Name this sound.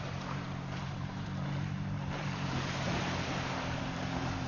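motorboat engine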